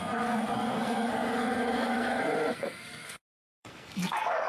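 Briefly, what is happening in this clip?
Dogs barking and whining through several short clips.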